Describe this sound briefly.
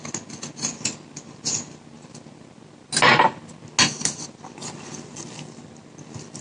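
Spatula stirring and scraping sticky glutinous-rice dough in a stainless steel bowl: soft scrapes and a run of small clicks.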